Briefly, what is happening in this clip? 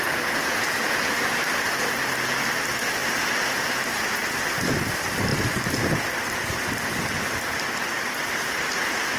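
Heavy rain falling steadily onto a wet paved street, an even hiss of drops striking the surface.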